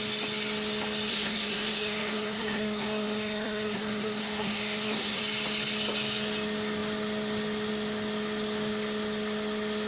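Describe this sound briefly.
Electric wood lathe spinning a large wooden log while a turning chisel cuts into it: a steady motor hum under the hiss and scrape of the cut.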